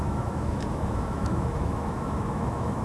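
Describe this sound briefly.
Steady low rumble of vehicle engines.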